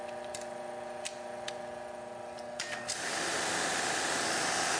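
Kranzle electric pressure washer humming steadily, with a few clicks. About two and a half seconds in, the spray gun is triggered and a loud, steady hiss of high-pressure water spray takes over.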